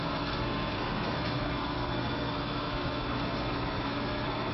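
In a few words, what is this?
electrical hum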